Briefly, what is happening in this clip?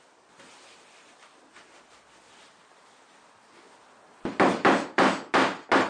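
Rubber mallet knocking a Baltic birch plywood part down into its slot in a plywood panel.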